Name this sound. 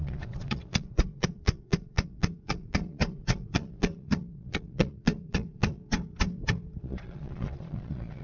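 ratchet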